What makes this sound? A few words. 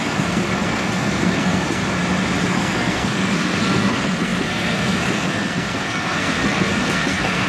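train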